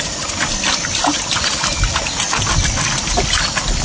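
Irregular light splashing and clicks from small fish and prawns flapping in a net in shallow water as hands sort through them.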